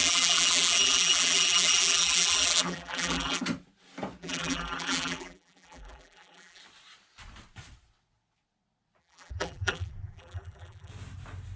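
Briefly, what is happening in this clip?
Knocks and rubs of plywood and tools being handled.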